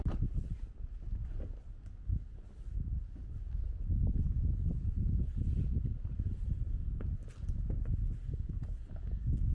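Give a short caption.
Wind buffeting the microphone in uneven gusts, with scattered footsteps and knocks on the rig's metal decking and stairs.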